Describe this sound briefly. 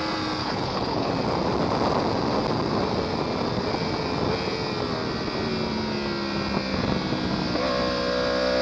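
Sport motorcycle engine heard from on board at speed, with wind noise.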